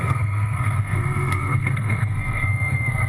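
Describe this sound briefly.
Toyota rally car heard from inside the cockpit, driven at speed on a gravel track: a loud, steady engine and drivetrain drone.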